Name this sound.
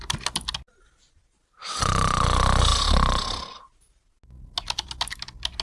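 keyboard typing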